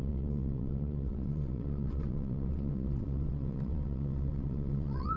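Steady low roar of an Airbus A321's cabin in flight: engine and airflow noise heard from a window seat. Near the end a brief high tone rises and falls.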